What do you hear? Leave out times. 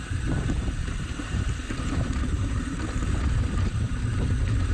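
Cyclocross bike being raced over rough ground: steady wind rumble on the microphone, with scattered rattles and clicks from the bike and tyres.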